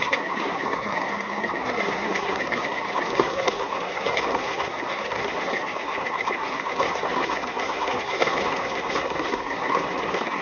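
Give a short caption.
A car driving on a snow-covered road, heard from inside the cabin: a steady, fast mechanical buzz of engine and running gear with a slowly wavering low hum and scattered clicks and knocks.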